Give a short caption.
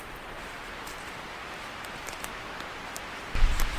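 Soft rustling.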